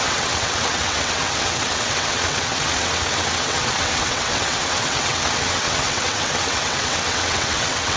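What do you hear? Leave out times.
Waterfall pouring down a rock face into a pool: a steady, even rush of falling and splashing water.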